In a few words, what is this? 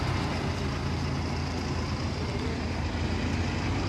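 tractor engine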